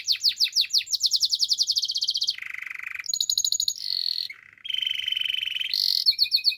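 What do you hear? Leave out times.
Canary singing.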